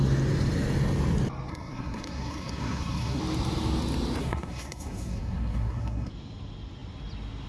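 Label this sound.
truck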